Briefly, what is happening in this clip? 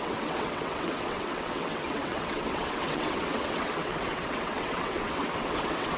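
Fast, shallow stream rushing over a bedrock riffle: a steady, even rush of water.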